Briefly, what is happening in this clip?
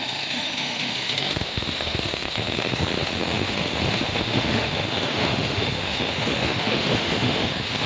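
Petrol chainsaw running under load as it cuts into a solid trembesi (rain tree) wood slab, its engine note rising and falling slightly as the bar is worked through the wood.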